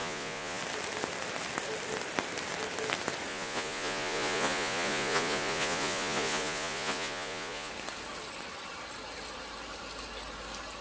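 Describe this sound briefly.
Breaded beef cutlet slices sizzling and crackling on a hot stone plate.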